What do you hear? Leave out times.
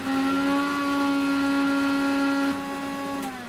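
Electric mixer grinder (mixie) grinding green chillies into a paste. A few knocks come first.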